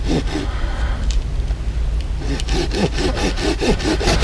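Hand saw cutting through a cherry-wood branch, its back-and-forth strokes rasping faintly and unevenly at first, then settling into a quicker, even rhythm in the second half.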